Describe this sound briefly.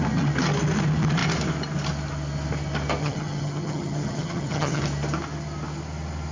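CAT 305.5E2 mini excavator digging: its diesel engine running steadily under hydraulic load, with scrapes and knocks as the steel bucket cuts into rocky dirt.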